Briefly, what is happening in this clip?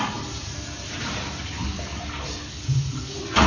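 Water running from a kitchen tap while dishes are washed by hand, with a few sharp knocks of crockery against the sink.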